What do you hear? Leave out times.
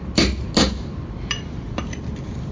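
A hammer striking a mason's chisel held on a concrete paving stone, scoring a line to split the block.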